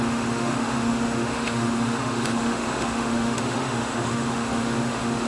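Steady mechanical hum with a constant low tone, and a few faint light clicks.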